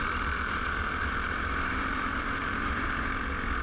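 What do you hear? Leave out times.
A racing kart's single-cylinder four-stroke clone engine running hard, heard from onboard.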